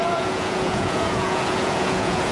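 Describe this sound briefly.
Log flume in operation: the conveyor lift hill rattles with a steady mechanical hum, over the continuous rush of water pouring down the chute.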